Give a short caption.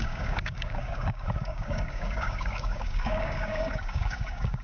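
Muffled underwater water noise picked up by a camera moving through the sea: a heavy, uneven low rumble of water rushing and sloshing around the camera housing.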